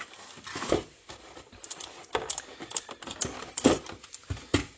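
Irregular clicks, knocks and scrapes of hands working a white foam packing insert and a boxed model car out of a cardboard box, with the sharpest knock about four seconds in.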